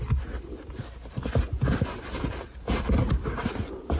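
Snapback caps being handled and shifted on a shelf: faint, irregular soft knocks and fabric rustles as the caps and their stiff brims are moved.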